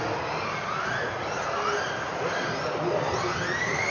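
Electric motors of several 1:10 RC off-road buggies whining, their overlapping pitches sweeping up and down as the cars accelerate and brake, with one long rising whine near the end.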